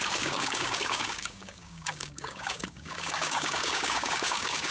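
Water splashing and sloshing as a plastic toy car is swished back and forth in it by hand. It comes in two spells, with a lull about one and a half seconds in.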